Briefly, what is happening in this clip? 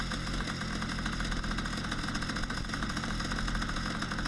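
Rotax 256 twin-cylinder 250cc two-stroke superkart engine running under way, its pitch rising and falling.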